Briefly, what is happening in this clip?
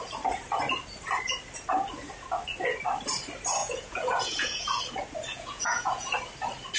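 Automatic paper cup packing machine running: a rapid, irregular clatter of mechanical clicks and knocks.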